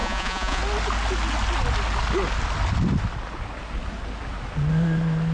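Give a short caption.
Steady rushing wind and road noise over a low rumble, as from a moving open-sided vehicle.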